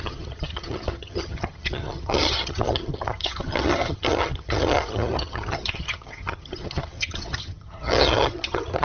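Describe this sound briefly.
Close-miked ASMR eating: wet chewing and biting of spicy braised chicken feet and instant noodles, a dense run of small sticky clicks and smacks.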